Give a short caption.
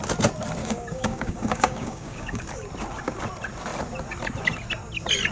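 A hand rummaging in a box of young chicks: irregular scuffs and knocks against the box and wings fluttering.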